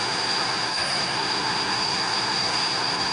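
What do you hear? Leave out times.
Small cage-wheeled tractor's engine running steadily as it works a flooded rice paddy, with a steady high whine above it.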